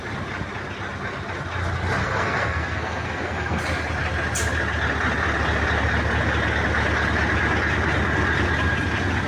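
Scania 144L 530's V8 diesel engine running at low revs as the lorry rolls slowly past close by, growing louder as it nears. A steady whine joins the engine sound about two seconds in, and there is a short hiss about four seconds in.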